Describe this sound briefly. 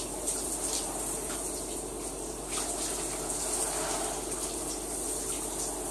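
Shower running: a steady spray of water with scattered splashes and drips.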